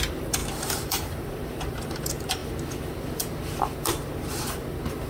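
Mostly near silence with a few small, sharp clicks and taps of plastic building bricks being handled and pressed together, the loudest about three and a half seconds in.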